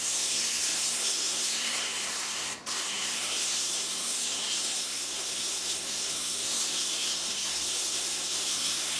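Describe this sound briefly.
Iwata gravity-feed airbrush hissing steadily as it sprays paint.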